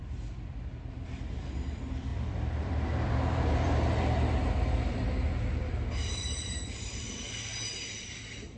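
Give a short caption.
Class 66 diesel-electric locomotive (EMD two-stroke V12) hauling a container freight train past.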